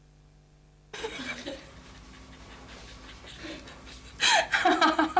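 A young woman laughing: a soft breathy laugh about a second in, then a run of quick, loud giggles near the end.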